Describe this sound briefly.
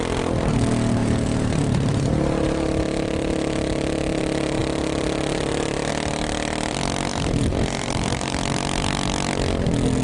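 Dirt bike engine accelerating hard through the gears.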